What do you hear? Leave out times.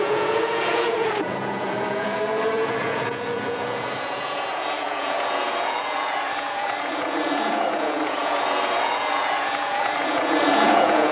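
Formula 1 car engines running and passing, their pitch sweeping up and down, in a run of cut-together archive clips with crowd noise and voices.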